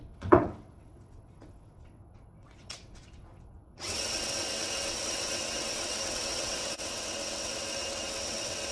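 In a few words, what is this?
cordless drill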